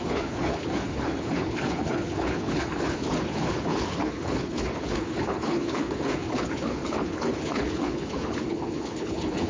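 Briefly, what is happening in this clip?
Stone-crushing plant running: the vibrating grizzly feeder shakes granite blocks and mud over its steel pan and grizzly bars toward the crusher. It makes a steady, loud metallic clatter of rock knocking on steel over a heavy machine rumble.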